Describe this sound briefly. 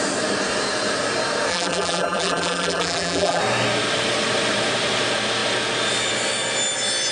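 Table saw ripping lengthwise through a thick glued-up cutting board blank.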